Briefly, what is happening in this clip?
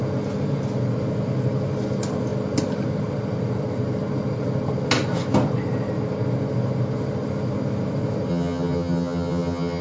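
Steady hum of a running kitchen appliance, holding a few fixed pitches. Over it come a few light clicks and knocks as chunks of potato and chopsticks strike a stainless saucepan.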